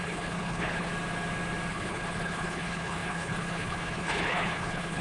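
Pickup truck engine idling steadily under an open hood, with a faint knock about half a second in and a short, sharp noise near the end.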